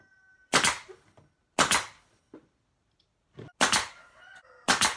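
Finishing nailer firing four nails into a wooden frame, four sharp shots spaced about a second or two apart.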